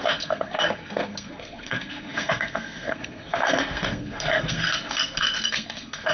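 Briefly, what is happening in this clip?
Metal muffin tin clattering and sliding on a hard floor as a dog nudges tennis balls out of its cups with its nose to reach the kibble underneath: irregular clinks and knocks throughout.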